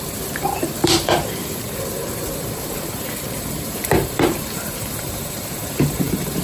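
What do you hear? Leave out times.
Pan of instant-noodle broth simmering on a gas stove with a low, steady bubbling.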